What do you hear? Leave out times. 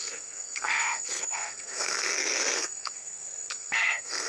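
Close mouth sounds of a man eating roasted duck eggs: a run of short smacks and chewing noises.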